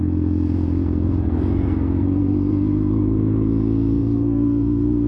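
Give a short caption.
Motorcycle engine idling steadily.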